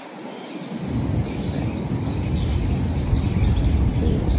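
Outdoor ambience: a steady low rumbling noise sets in about a second in, with birds chirping faintly now and then over it.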